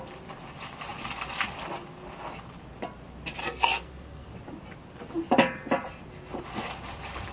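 Scattered clinks, scrapes and small knocks of a knife and hands against aluminium bowls as a whole cooked chicken is cut up in one bowl, with a few louder knocks about halfway through and near the end.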